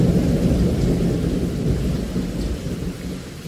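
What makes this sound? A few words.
rumble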